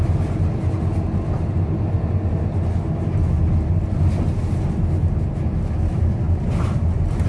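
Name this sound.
bus engine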